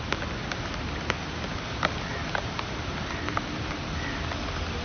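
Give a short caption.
Heavy rain falling, a steady hiss with scattered sharp taps of drops striking a hard surface close by.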